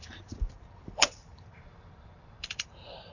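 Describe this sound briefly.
Golf club heads striking balls on a driving range.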